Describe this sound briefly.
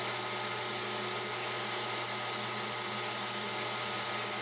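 Metal lathe running steadily, its motor and gearing giving an even mechanical whir with a steady low hum.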